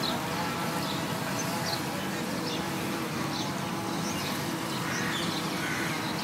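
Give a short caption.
Electric RC model speedboat (3S-powered, ESC-controlled) running out on the water.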